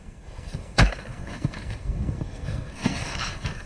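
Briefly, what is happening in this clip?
Footsteps through dry brush and dead sticks.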